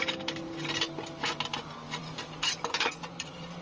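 Light metallic clinks and taps of a thin stainless steel tray being set into and shifted about in a sheet-aluminium box, a dozen or so short scattered ticks.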